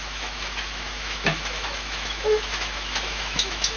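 Steady hiss of rain falling, with a few light clicks from the equalizer unit being handled, most of them near the end.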